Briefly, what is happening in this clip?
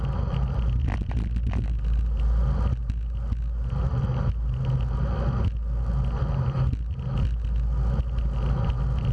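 Steady low rumble of wind buffeting a bike-mounted action camera's microphone at racing speed, with tyre and road noise from a bunch of road bikes on asphalt.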